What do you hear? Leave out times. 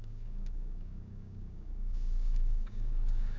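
Engine and exhaust of a 2015 Volkswagen GTI with a stage 2 tune and turbo-back exhaust, heard from inside the cabin while driving.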